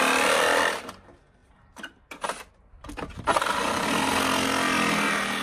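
Reciprocating saw cutting into the sheet-metal outer jacket of a water heater in two runs: the first stops about half a second in, and the second starts again about two and a half seconds in.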